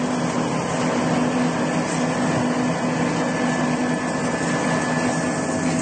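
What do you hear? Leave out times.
Screw-type peanut oil expellers running.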